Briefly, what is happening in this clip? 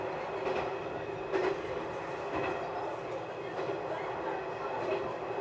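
A diesel railcar running along jointed single track, heard from inside the car: a steady engine and running hum, with irregular clicks as the wheels pass over rail joints.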